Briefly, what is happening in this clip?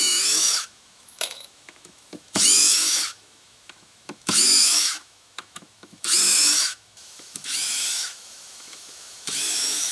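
Cordless drill backing deck screws out of old wooden deck boards.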